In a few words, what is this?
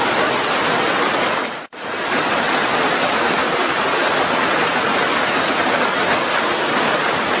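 rain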